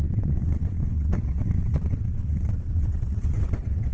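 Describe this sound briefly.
Rushing air of a skydiving freefall buffeting the camera's microphone.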